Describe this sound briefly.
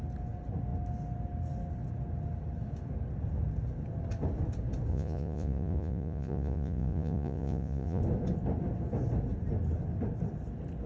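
Shinkansen running on its track, heard from inside the passenger car: a steady low rumble.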